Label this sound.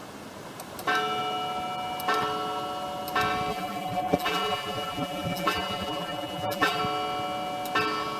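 clock gong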